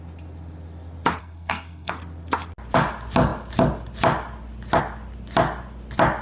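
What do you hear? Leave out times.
Kitchen knife chopping onion on a wooden cutting board.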